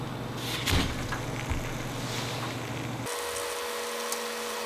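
A single sharp click about a second in as a finger flicks a fidget spinner with an oiled steel ball bearing into motion, then a faint rustle. About two-thirds of the way through, the sound gives way to a faint steady hum.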